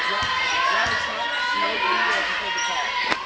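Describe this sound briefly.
Basketball bouncing repeatedly on a hardwood gym floor during play, over steady crowd chatter in a large gymnasium.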